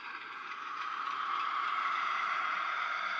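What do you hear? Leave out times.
Model Class 73 electro-diesel locomotive running, its Hornby HM7000 sound decoder playing the locomotive's sound through the model's small speaker as a steady, rattly mechanical noise.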